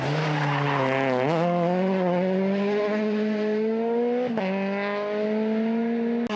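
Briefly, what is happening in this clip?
Rally car engine pulling hard through a stage, revving loudly and continuously.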